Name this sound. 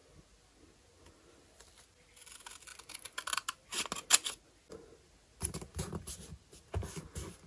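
scissors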